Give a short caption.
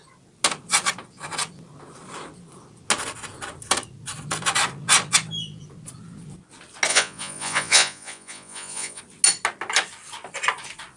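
Scattered light metallic clicks and taps as a steel ring is handled.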